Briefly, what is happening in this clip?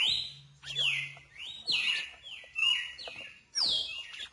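Red-cowled cardinal (galo-de-campina) singing.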